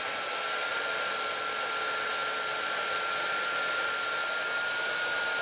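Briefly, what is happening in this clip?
Skilsaw corded carpentry chainsaw cutting through a 6x6 cedar post: a steady motor whine with chain noise, its pitch dropping a little as it bites into the wood.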